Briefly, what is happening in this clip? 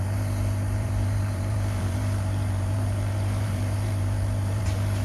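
Hot air rework gun blowing steadily on a phone charging-port board, heating the solder to lift the old connector off.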